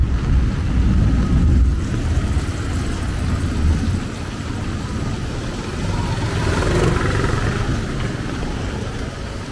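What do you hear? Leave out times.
Road traffic: motor vehicles and motorcycles passing, their engines rumbling in several swells, over a steady hiss.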